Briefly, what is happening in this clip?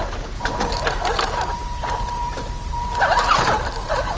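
A 1/10-scale RC rock crawler's electric motor and drivetrain whining with a steady high tone as it creeps over rocks.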